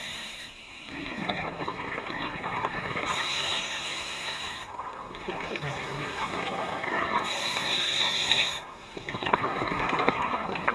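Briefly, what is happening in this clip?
Scuba diver breathing through a regulator underwater.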